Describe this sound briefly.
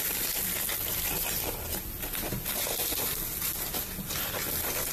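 A crisp, deep-fried poori being torn apart by hand.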